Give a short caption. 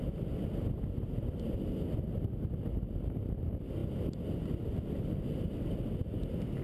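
Wind rumbling on a GoPro action camera's microphone while skiing down a groomed run, with skis sliding over the snow.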